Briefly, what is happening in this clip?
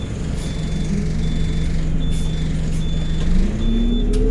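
Anadolu Isuzu Citibus engine heard from inside the bus, idling steadily with a repeated high beep from the dashboard.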